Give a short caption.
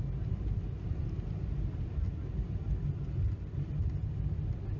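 Steady low rumble heard inside the cabin of a Boeing 747-400 rolling out on the runway after touchdown, with its ground spoilers raised.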